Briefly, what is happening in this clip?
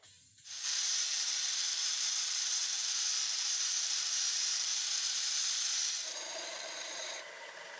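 Angle grinder with a sanding disc running against a block of pallet wood: a loud, steady high whine with the rasp of the abrasive on wood.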